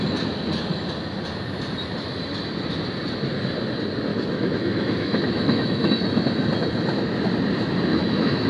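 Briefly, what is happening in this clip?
Freight cars of a long manifest train rolling past close by: steady rumble and clatter of steel wheels on the rail, over a constant high-pitched squeal from the wheels.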